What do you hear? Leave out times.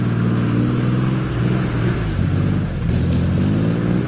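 Old Willys and Kaiser Jeep engines working up a steep, rutted dirt trail, the revs rising and falling over and over as the Jeeps crawl over the ruts.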